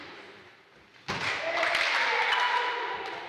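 A sharp smack of a volleyball, then about a second in, a burst of players' shouting that rings through the gym hall for a couple of seconds and fades.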